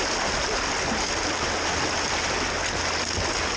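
River water rushing and splashing around a kayak in a fast riffle, with a few sharper splashes from paddle strokes.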